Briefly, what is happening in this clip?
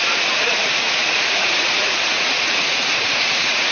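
Heavy downpour with hail mixed in: a steady, dense hiss of rain.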